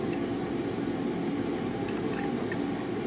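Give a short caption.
Glass stirring rod clinking and scraping against the inside of a small glass beaker as it knocks deposited copper off an aluminum wire, in scattered light clicks. A steady low hum runs underneath.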